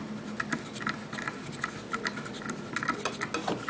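Small screwdriver snugging down a screw in the steel receiver of a Marlin 39A lever-action rifle: light, irregular metallic clicks and ticks as the screw is turned, with one sharper click right at the end.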